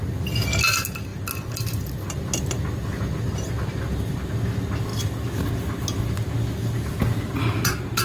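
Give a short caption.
Walnut kernels and bits of shell being picked over on a ceramic plate, with small light clinks on the plate.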